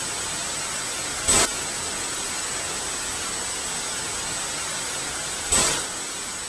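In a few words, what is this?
static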